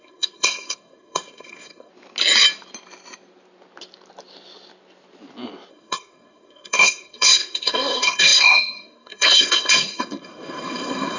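Cutlery clinking against a dish: a series of sharp clinks, some with a brief ringing, sparse at first and coming thick and loud in a cluster about six and a half to nine and a half seconds in, then a softer scraping rustle near the end.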